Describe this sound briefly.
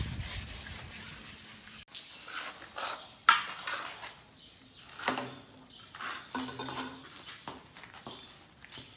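Hand trowel scraping and tapping on wet cement plaster as a concrete wall is rendered, in irregular short strokes with light clatter.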